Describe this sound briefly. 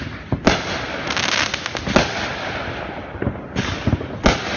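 Aerial fireworks going off.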